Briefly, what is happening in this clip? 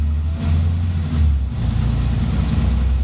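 Scania N94UB single-deck bus's five-cylinder diesel engine running under way, heard from inside the passenger saloon as a loud low drone.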